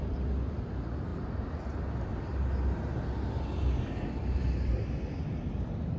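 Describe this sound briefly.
Downtown street ambience: a steady rumble of road traffic.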